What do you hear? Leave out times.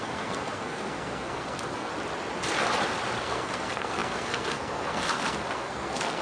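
Shallow mountain stream rushing steadily over stones.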